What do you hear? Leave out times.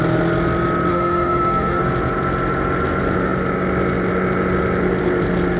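Yamaha XJR's air-cooled inline-four engine running at road speed.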